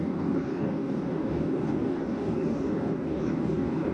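Steady cabin noise inside a Boeing 737-800 rolling on the ground: the CFM56 jet engines and the airframe's rumble. The noise is loud and even throughout.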